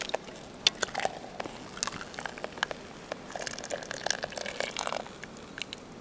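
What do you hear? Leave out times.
Water splashing and dripping off a metal bowl back into a cast-iron pot of hot water as the bowl is lifted out.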